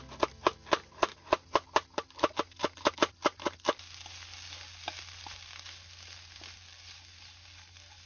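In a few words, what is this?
chopping and frying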